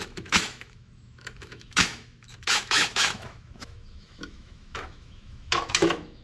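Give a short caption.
DeWalt cordless driver spinning in about a dozen short trigger bursts, backing out the cover screws on a leaking truck air valve.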